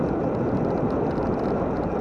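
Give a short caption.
Bicycle riding on a paved trail.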